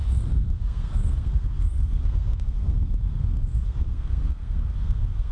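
Wind buffeting the camcorder microphone: a loud, gusting low rumble throughout. A few faint, short, high chirps come through over it.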